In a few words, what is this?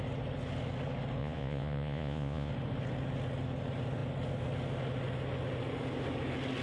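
diesel locomotive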